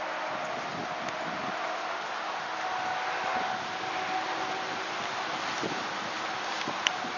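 Steady outdoor background hiss of wind and rustling leaves, with a single sharp click near the end.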